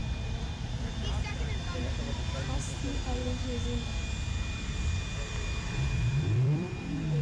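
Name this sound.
race car engine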